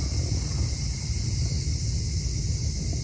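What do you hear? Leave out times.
Steady, high-pitched chorus of insects buzzing without a break, over a low background noise.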